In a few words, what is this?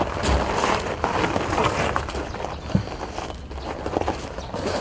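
footsteps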